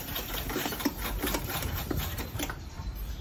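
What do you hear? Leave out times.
Scattered light knocks and scrapes of hand masonry work on a concrete hollow-block wall.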